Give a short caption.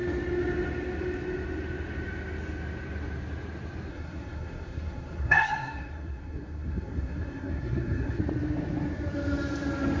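Dublin DART electric train's motor whine fading as it moves away.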